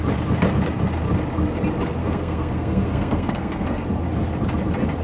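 Motorboat engine running steadily as the boat moves across open water, a constant low hum under a haze of water and wind noise.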